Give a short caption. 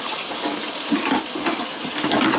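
Water running and splashing in a sink.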